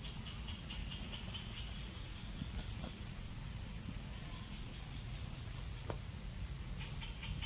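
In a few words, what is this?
insect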